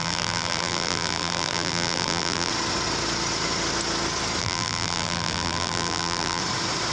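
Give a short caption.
Honda Grand Civic's carbureted four-cylinder engine idling steadily while the ignition distributor is turned to set the timing. The carburettor's broken mounting ear has been clamped, and with the repair the engine holds its idle.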